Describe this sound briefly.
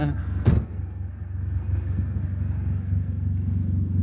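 Car engine idling steadily, heard from inside the car, a low even hum.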